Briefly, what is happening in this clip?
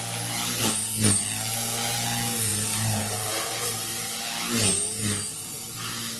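Rave 400 radio-controlled helicopter flying 3D aerobatics.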